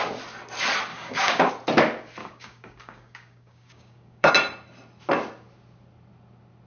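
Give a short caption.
Scrub plane taking heavy, fast strokes across a wide board that is being flattened by hand. The strokes come in runs: a handful, a pause with two lone strokes.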